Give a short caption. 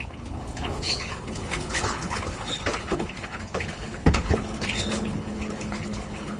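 German shepherd and Malinois puppies moving about on concrete, with scattered clicks of paws and claws and short high squeaks.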